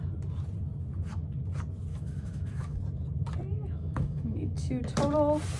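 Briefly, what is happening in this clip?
Scissors cutting waterproof canvas: repeated snips with the blades scraping along the fabric, over a steady low hum.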